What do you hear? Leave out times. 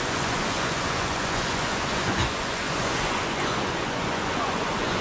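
Whitewater rapids rushing over rock ledges: a loud, steady, unbroken water noise.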